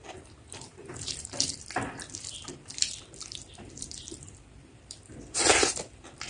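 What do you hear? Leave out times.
Close-up wet eating sounds of soft khichdi rice eaten by hand: many small wet mouth clicks and chewing.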